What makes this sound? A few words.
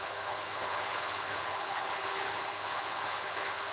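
cordless drill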